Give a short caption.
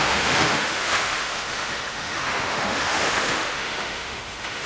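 Small waves washing onto a sandy beach.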